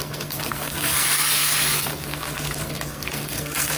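Parchment paper crinkling as dried lemon zest is tipped off it into a spice grinder, with many small dry ticks and a soft hissing slide about a second in.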